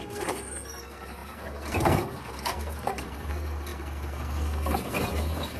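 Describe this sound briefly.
Autocar ACX garbage truck with a Heil Rapid Rail automated side-loader arm: engine running with a steady low drone as the hydraulic arm grabs, lifts and tips wheeled carts, with repeated clanks and knocks of the carts and arm.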